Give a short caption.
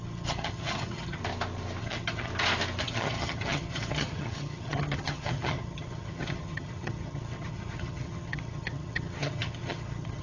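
Irregular scratching and tapping of colouring strokes on paper, with a couple of dull knocks against the table, over a steady low hum.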